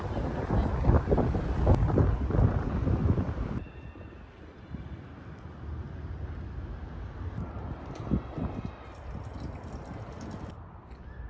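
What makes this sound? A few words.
wind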